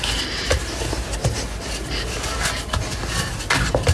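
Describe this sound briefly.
Wooden rolling pin rolling dough out on a floured stone countertop: faint soft rubbing with a few light clicks and knocks.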